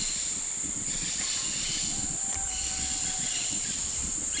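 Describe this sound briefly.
Tropical forest insects holding a steady, high-pitched drone, with short repeated calls rising over it several times.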